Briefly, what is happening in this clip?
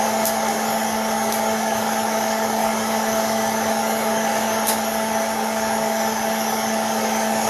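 Hot-air popcorn popper running steadily, its fan and heater blowing air through roasting coffee beans, with a steady motor hum.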